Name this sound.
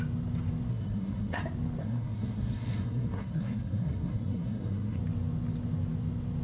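room hum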